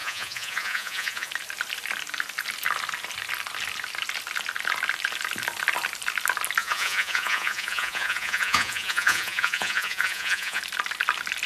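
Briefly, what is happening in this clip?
Pork leg deep-frying in hot oil for crispy pata: continuous sizzling and crackling.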